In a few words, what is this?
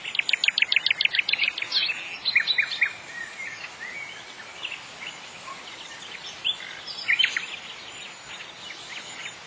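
bird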